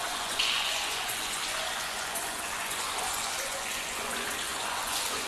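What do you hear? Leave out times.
Water dripping in a cave: drops falling irregularly into pooled water, each a short plink at a different pitch, over a steady hiss.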